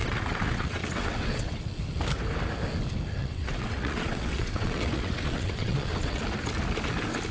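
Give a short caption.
Mountain bike descending a dry dirt and gravel trail at speed: wind buffeting the on-board camera's microphone over tyre noise on loose dirt, with the bike rattling and knocking over bumps.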